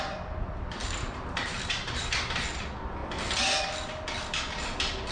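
A socket ratchet clicking in short repeated strokes as a 12 mm bolt is tightened on a steel roof basket, about two to three strokes a second, with a light metallic ring on some strokes.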